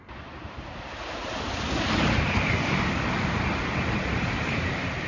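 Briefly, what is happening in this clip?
N700-series Shinkansen bullet train running through the station non-stop at close to 300 km/h: a loud rush of air and wheel noise.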